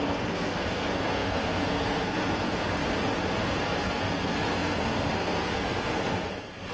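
A loud, steady rushing noise with a low hum underneath, dipping briefly near the end.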